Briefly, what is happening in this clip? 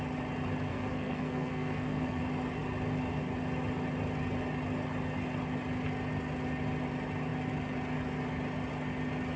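Steady mechanical hum of a running motor with a low, even drone, unchanging throughout.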